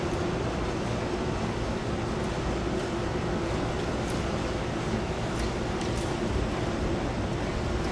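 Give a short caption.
A steady hum and hiss that holds unchanged throughout, with a constant low tone, the kind a machine running nearby makes, and a few faint high ticks scattered through it.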